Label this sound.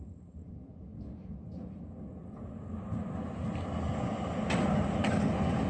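diesel locomotive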